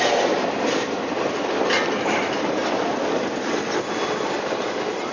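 Freight train hoppers and boxcars rolling past close by: a steady heavy rumble of steel wheels on rail, with a sharp clack about every two seconds as wheels cross rail joints. It eases off a little near the end as the last cars pass.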